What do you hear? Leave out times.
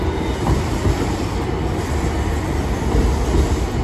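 Hiroden (Hiroshima Electric Railway) streetcars running on street tracks amid city road traffic.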